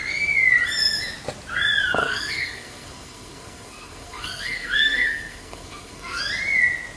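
Newborn kittens mewing: short, high squeaks that rise and fall, coming in four bouts a second or two apart.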